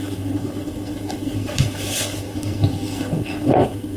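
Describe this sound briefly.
Hands pressing and working soft scone dough in a ceramic bowl, with a few short knocks as the bowl bumps the wooden board.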